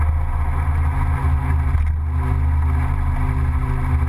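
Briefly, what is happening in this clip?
Gilera Runner 180 scooter's two-stroke engine running steadily under way, mixed with wind noise.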